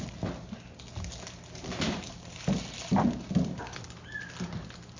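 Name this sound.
balloon ribbon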